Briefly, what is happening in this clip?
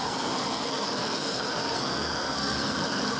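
Five G-scale live-steam locomotives coupled together and running, giving a steady hiss of steam.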